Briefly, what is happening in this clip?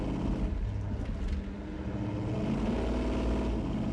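1986 Chevy Suburban's 454 big-block V8 running through 3-inch dual exhaust with Flo-Shine mufflers, heard from inside the cab under way.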